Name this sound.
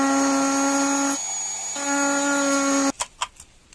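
rotary tool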